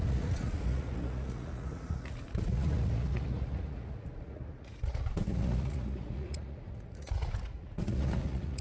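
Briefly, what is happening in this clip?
Aerial firework shells bursting one after another.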